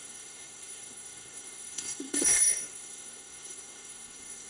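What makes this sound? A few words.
hand tools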